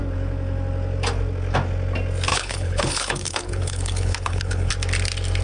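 A firewood round cracking and splintering as the hydraulic splitter of a Halverson 120 skid-steer-mounted firewood processor drives it through the wedge. There are a few sharp cracks in the first two seconds, then dense splintering from about two and a half seconds on. Under it the track loader's engine runs steadily, powering the hydraulics.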